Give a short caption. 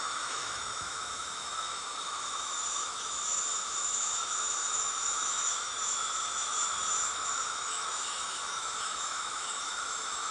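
Ultrasonic dental scaler running with its water spray, a steady high hiss and whine, as the tip works heavy tartar off the lower front teeth.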